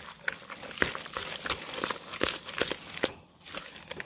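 A fork stirring ground chicken, raw egg and chopped onion in a plastic bowl, giving a run of irregular light clicks and wet mixing sounds.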